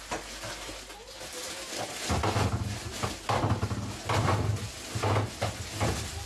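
Fruit being set down into a fruit tray: a series of knocks and soft thuds, roughly one a second, starting about one and a half seconds in.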